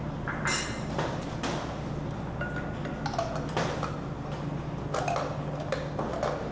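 Saucepan of tom yum soup simmering on an electric hotplate: scattered light clicks and clinks, a few at a time, over a steady low hum.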